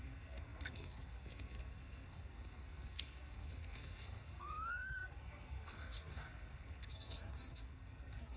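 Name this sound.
animal call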